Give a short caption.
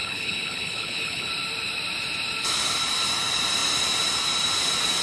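Jet engines of a B-2 Spirit running at idle on the ramp.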